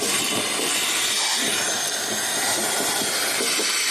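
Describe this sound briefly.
Vacuum cleaner sucking rust flakes and dirt out of a rusted-out car cowl sill through its hose nozzle, a loud steady rushing noise.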